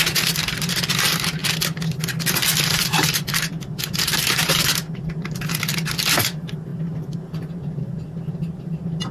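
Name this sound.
paper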